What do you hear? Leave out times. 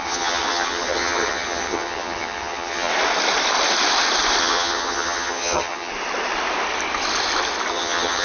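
Small waves lapping gently on a sandy shore.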